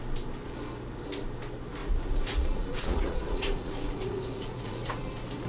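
Scattered light clicks and small knocks of things being handled in a kitchen, over a steady low hum.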